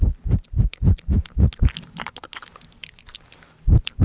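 Soft, deep thumps of a fluffy makeup brush patting and brushing against the microphone, about three a second for a couple of seconds, then two more strong pats near the end.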